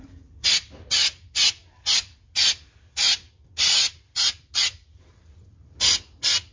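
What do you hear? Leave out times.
Aerosol can of Rust-Oleum Truck Bed Pro Grade bed liner spraying in about two dozen short, quick bursts of hiss.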